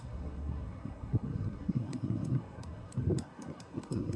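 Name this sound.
motorcycle engine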